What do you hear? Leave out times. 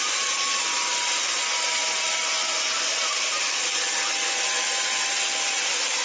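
Horizontal band sawmill (MJ1600E) blade cutting lengthwise through a log: a steady, even hiss of sawing, with faint wavering tones underneath.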